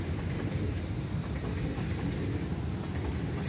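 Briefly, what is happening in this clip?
Freight train of container-laden flatcars rolling past close by.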